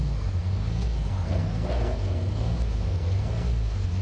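Race car engine running hard at racing speed: a loud, steady low drone that wavers slightly as the throttle comes on and off.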